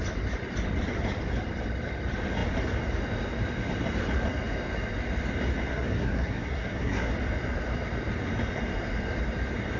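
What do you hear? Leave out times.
Intermodal freight train's container wagons rolling past: a steady rumble of steel wheels on rail, with occasional sharp clicks as the wheels cross rail joints and a faint steady high whine above the rumble.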